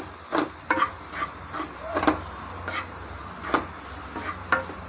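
A spatula scraping and knocking against a nonstick pan as shredded chicken and sautéed onions are stirred together, in short irregular strokes.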